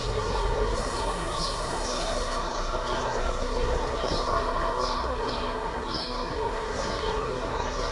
Triq San Girgor, Żejtun, Malta - prayer and procession in the streets
sound of prayer during a procession, amplified by many permanent speakers in the strests.
(SD702, DPA4060)
7 April 2017, 18:10